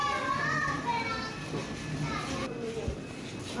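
Children's voices, with a high-pitched child's call in the first second and a half, then quieter background chatter.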